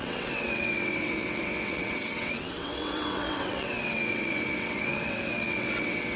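Electric pressure washer's motor running with a steady whine while the wand sprays. The motor starts up just after the start with a rising whine, and its pitch swells and settles again about two and a half seconds in.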